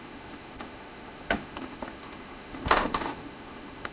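A few sharp clicks over a faint steady hiss, with a short louder clatter of clicks about three seconds in.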